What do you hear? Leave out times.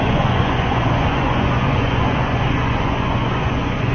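Helicopter taking off and climbing, heard from inside the cabin.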